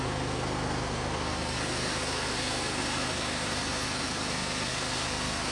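Briggs & Stratton V-twin lawn tractor engine running steadily, its note unchanged while the intake is checked for a leak, which the owner takes to mean the intake manifold is good.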